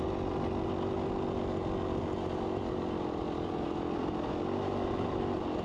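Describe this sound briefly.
1992 Kawasaki KX250's single-cylinder two-stroke engine running under way, its pitch wavering with the throttle.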